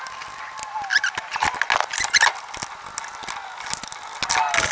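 Handling of a steel clock case and hand tools on a workbench: a series of sharp clicks, knocks and scrapes, busiest about one and a half seconds in and again near the end.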